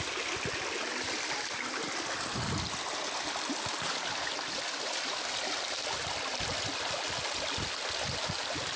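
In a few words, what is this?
stream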